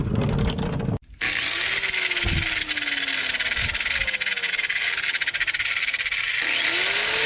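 Handheld cut-off wheel tool cutting into a rusted exhaust bracket: a loud steady hiss with a whining tone that slowly falls, then glides back up near the end. It starts about a second in, after a brief stretch of low rumbling handling noise.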